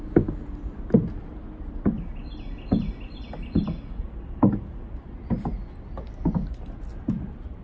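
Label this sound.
footsteps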